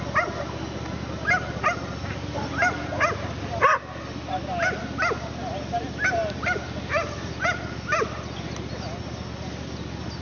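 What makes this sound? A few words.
dog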